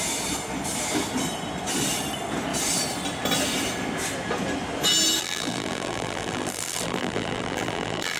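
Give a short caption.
Union Pacific freight train rolling slowly through a rail yard, its wheels squealing on the curving track in repeated short high-pitched squeals over the steady rumble of the diesel locomotives and cars.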